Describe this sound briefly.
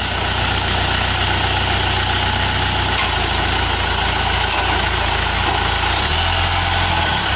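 John Deere farm tractor's engine running steadily as the tractor pushes into brush.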